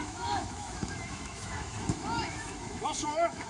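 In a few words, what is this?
children shouting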